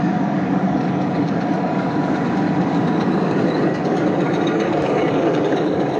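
A 1:6 scale radio-controlled T-34 tank model driving over dirt: its drive motors and gearing run steadily while the tracks clatter, with quick clicking growing stronger in the second half.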